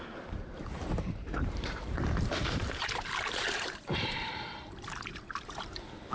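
Wind buffeting the microphone in an uneven low rumble, with scattered short clicks and knocks.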